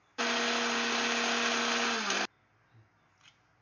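Electric mixer grinder running in one short burst of about two seconds, dry-grinding roasted spices and curry leaves in its steel jar. Its hum dips slightly in pitch just before it cuts off.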